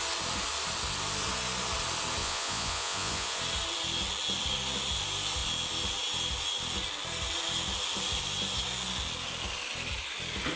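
Angle grinder with an abrasive disc grinding a small steel part held in a vise: a steady grinding rasp, with a high whine that comes in a few seconds in and dies away near the end as the grinder is lifted off.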